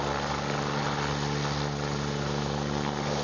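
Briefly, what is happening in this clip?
A BK 117 twin-turbine helicopter running, heard in several cut-together takes. First comes a steady turbine whine with the rotor turning.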